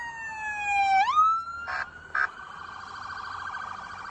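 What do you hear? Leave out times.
Police cruiser sirens sounding as the cars pass, each alternating between a slow rising-and-falling wail and short bursts of rapid yelp.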